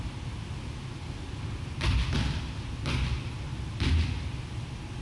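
Volleyball being struck and bouncing on a wooden gym floor: four sharp smacks and thuds spread over about two seconds, starting about two seconds in.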